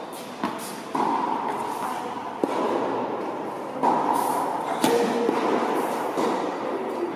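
Tennis ball struck by rackets and bouncing on a hard court during a rally: about five sharp pops over eight seconds, each with a ringing echo from a large indoor hall.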